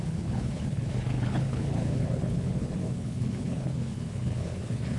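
ATV (quad bike) engine running as the quad rides the dirt race track, a low, steady drone.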